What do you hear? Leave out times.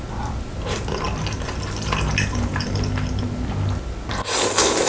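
Close-miked eating of sauce-coated bibim noodles.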